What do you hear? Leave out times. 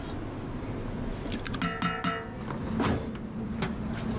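Eggs being cracked on the rim of a stainless-steel bowl, with repeated sharp taps and clinks of shell on metal over a steady kitchen hum.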